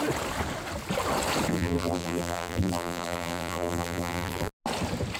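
Water sounds around a kayak on the move, with wind buffeting the microphone. The sound cuts out for an instant near the end.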